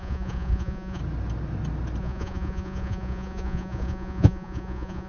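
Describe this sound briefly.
Kia vehicle's engine and road noise heard from inside the cabin while driving.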